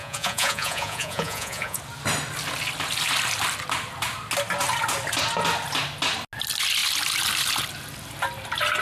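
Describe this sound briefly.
Water sloshing and splashing in a plastic basin as hands rub and rinse raw squid, with wet squelching and dripping. Chickens call in the background at times.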